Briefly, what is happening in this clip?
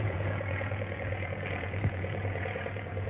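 Airplane piston engine droning steadily overhead, with a fast, even pulsing beat: the skywriting plane.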